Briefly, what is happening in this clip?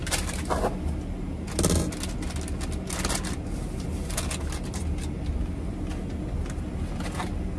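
Someone moving about and handling things inside a camper van.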